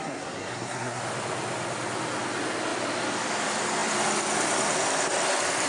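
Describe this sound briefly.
Oldsmobile 307 V8 of a 1985 Buick Riviera running at idle soon after a hard cold start, a steady noise that grows gradually louder.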